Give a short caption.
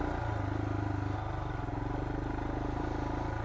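Royal Enfield Himalayan's single-cylinder engine running as the bike rides along a dirt trail, revs rising and easing a little, picked up by a helmet-mounted mic.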